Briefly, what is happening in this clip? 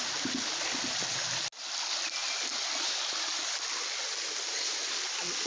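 Shallow stream water rushing steadily over rocks.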